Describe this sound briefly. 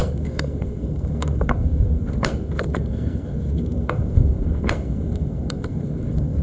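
Small bicycle wrench clicking against the seat clamp's 15 mm nut as it is turned and refitted for each stroke: a series of short sharp clicks.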